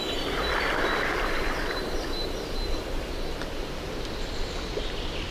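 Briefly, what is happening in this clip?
Steady hiss of wind and rippling lake water.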